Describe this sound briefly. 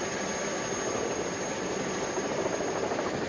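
Helicopter rotor and engine running loud and steady, heard from inside the cabin, with a steady high whine over the noise.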